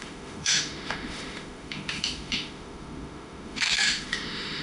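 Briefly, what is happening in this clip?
Irregular clicks and light metallic taps of a screwdriver and small screws and parts against a Ford flathead V8 carburetor body as it is assembled by hand.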